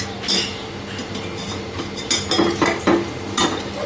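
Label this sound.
spoon stirring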